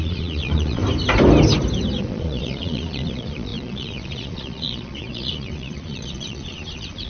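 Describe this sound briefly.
A flock of young chickens peeping, with many short, high chirps going on all the while.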